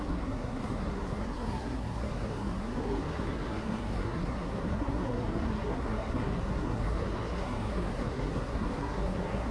Knieper West, Stralsund, Deutschland - Hurricane Xaver over Stralsund
5 December 2013, 22:03